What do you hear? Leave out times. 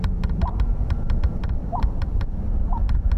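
Golf ball landing and bouncing across thin, snow-free lake ice.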